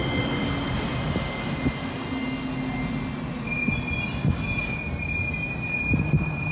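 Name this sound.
tram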